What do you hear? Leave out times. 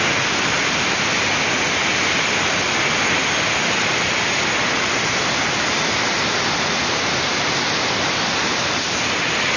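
The three jet engines of the Shockwave jet semi truck running at high power, a loud, steady rushing noise with no let-up.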